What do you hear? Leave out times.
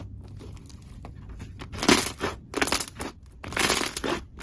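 Play-Doh glossy slime packed with bingsu beads being stretched, squeezed and pulled by hand, giving clusters of crunchy, clicky crackling and bubble pops.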